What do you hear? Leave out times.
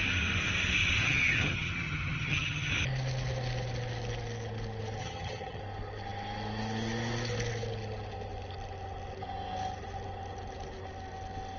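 Sport motorcycle's engine running steadily at road speed.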